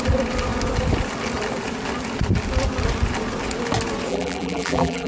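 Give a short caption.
Honey bees humming steadily in a hive fitted with mason jar syrup feeders, with irregular tapping and knocking that the bees themselves make.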